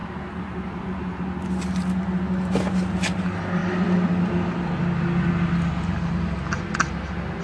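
Steady low engine hum and rumble heard inside a truck cab, growing a little louder in the middle. A few sharp clicks about two and a half seconds in and again near the end.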